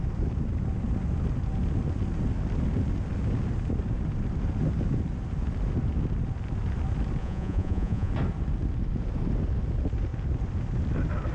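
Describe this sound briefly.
Heavy wind buffeting the microphone of a camera on a kick scooter speeding downhill on an asphalt road: a steady low rushing rumble, with a faint steady high tone above it.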